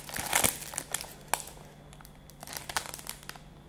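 Plastic multipack bag of Loacker ice-cream sandwiches crinkling as it is handled: dense crackling for the first second and a half, then sparser crackles.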